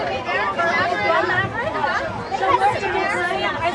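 Several voices chattering and calling over one another, some of them high-pitched.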